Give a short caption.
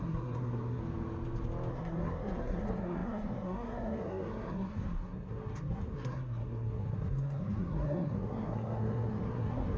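Subaru BRZ's flat-four engine heard from inside the cabin while driven hard, revving up through the gears: the pitch climbs steadily in each gear and drops back at each gear change, several times over.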